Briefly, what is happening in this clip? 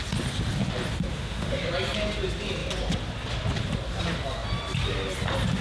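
Bodies, hands and feet thudding and slapping on foam grappling mats during a no-gi jiu-jitsu roll: irregular dull thumps throughout.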